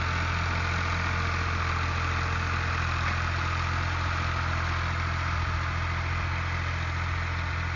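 Fiat 480 tractor's diesel engine running steadily and loud at close range as it pulls a tillage implement through the field.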